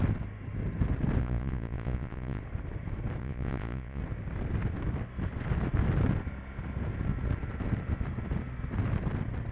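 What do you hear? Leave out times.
Motorcycle engine running at low road speed.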